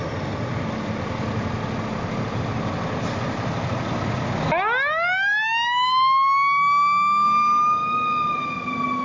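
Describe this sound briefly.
Fire truck's mechanical siren, of the Federal Signal Q type.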